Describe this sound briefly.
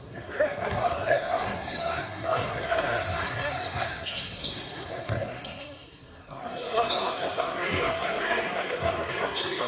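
Basketball game sounds echoing in a large gymnasium: a ball bouncing on the hardwood court and players and coaches calling out in indistinct shouts.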